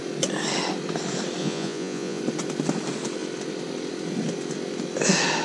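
A small engine-like motor drones steadily. Two short bursts of hiss or rustle cut in, one about half a second in and a louder one near the end.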